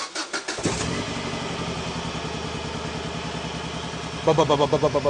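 A GC8 Subaru Impreza STI's turbocharged flat-four is cranked on the starter, catches about half a second in and settles into a choppy idle from a misfire. About four seconds in it gets louder, with an uneven pulsing.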